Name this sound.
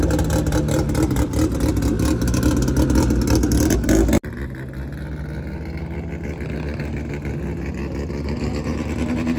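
car engine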